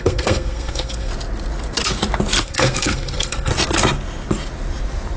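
Sharp clicks and knocks of plastic and metal parts as a modem's circuit board is worked loose and slid out of its aluminium heatsink enclosure. The loudest clicks come about half a second in, at about two seconds and just before three seconds, with a quicker run of lighter clicks after that.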